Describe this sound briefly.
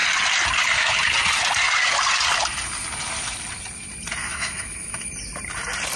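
Water poured from a metal pot into a steel bowl of snails, splashing in three long spells, each louder than the quiet stretch before it, to rinse them.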